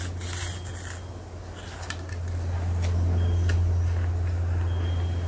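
Chewing and crunching dry Weet-Bix biscuit, a few short crisp crunches over the first half and another around three and a half seconds in, over a steady low hum that swells a little in the middle.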